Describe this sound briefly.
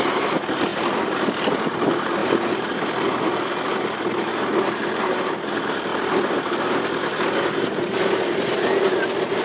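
Tractor engine running under load while pulling a small square hay baler, with the baler's mechanism clattering steadily.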